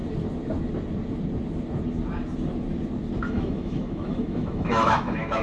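A passenger train running, heard from inside the carriage: a steady low rumble of wheels on rail and the train's drive. About four and a half seconds in, an on-board announcement begins over it.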